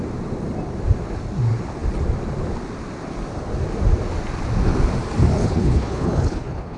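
Rushing whitewater of river rapids, with wind buffeting the microphone in low rumbles and a few louder knocks through the middle.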